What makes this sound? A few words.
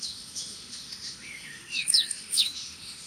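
birds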